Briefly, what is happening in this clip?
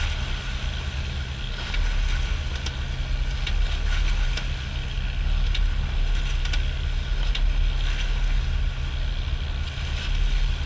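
Outrigger fishing boat's engine running steadily while underway, a constant low drone, with water rushing and splashing along the hull and outrigger floats. A few faint clicks or knocks are heard through it.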